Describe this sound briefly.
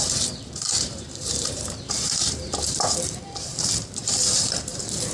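Fingers mixing dry spice powders and a little curd in a stainless steel kadai, scraping and rubbing across the metal bottom in irregular strokes, with a few sharper ticks against the pan.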